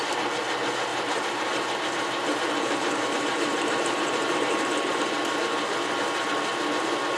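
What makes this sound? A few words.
metal lathe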